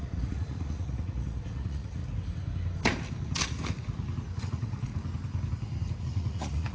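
A few sharp knocks and clatters, the loudest about two and a half seconds in, as the wooden shipping crate's side panels are worked loose and handled, over a steady low rumble.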